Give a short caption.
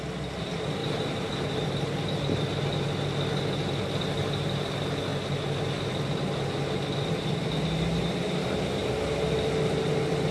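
KiHa 205 diesel railcar's engine running under power as the railcar pulls away, its note rising and growing louder as it gathers speed.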